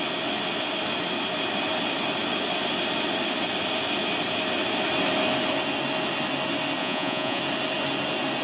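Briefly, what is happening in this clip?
A steady mechanical drone and hiss with a few held high tones, and faint scattered clicks above it.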